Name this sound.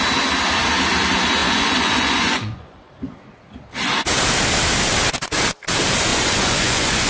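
drill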